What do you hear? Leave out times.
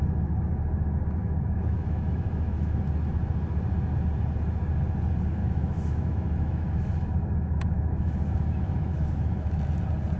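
Steady low vehicle rumble, with a few faint clicks.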